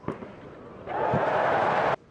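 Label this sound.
tennis ball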